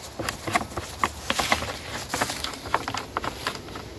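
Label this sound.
hand tool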